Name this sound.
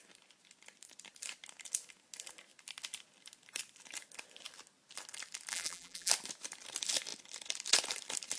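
foil wrapper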